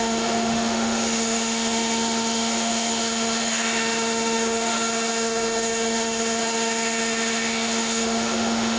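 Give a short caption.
CNC router spindle running with its bit cutting grooves into a wooden door panel: a steady hum with a high constant whine and the rasp of the cut.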